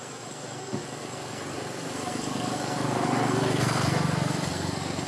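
A motor vehicle passing by: its low engine hum swells to a peak about three and a half seconds in, then fades away.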